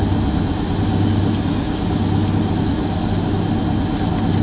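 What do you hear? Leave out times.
Keyboard keys typed in a quick run of about eight clicks, entering a login password.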